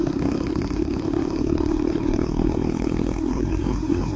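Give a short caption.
Briggs & Stratton LO206 single-cylinder four-stroke kart engine running at racing speed, heard from on board the kart.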